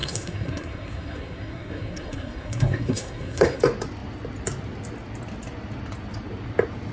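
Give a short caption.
Tap water running into a stainless-steel sink while a pot is rinsed under the stream, with a few light clinks and knocks.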